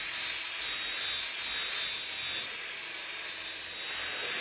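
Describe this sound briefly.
Ryobi cordless drill spinning a bristle brush attachment against upholstery fabric: a steady high motor whine over a rough scrubbing noise as the pre-treatment is agitated into the sofa.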